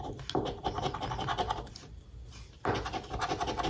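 Coin-shaped metal scratcher tool scraping the coating off a paper scratch-off lottery ticket in quick, rasping strokes, with a short pause a little past halfway before the scratching starts again.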